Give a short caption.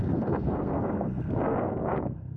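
ATR 72-600's twin Pratt & Whitney PW127 turboprops running close by, a steady drone of layered propeller tones.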